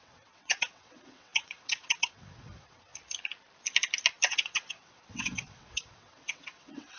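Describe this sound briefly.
Typing on a computer keyboard: quick, irregular runs of key clicks with short pauses between them.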